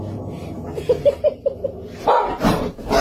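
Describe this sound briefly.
Dogs barking and yipping at close quarters: a run of short, quick yips.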